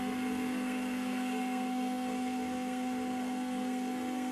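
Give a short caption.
Asahi-type high-speed tubular centrifuge running at speed, around 15,000 rpm: a steady humming whine that holds one pitch.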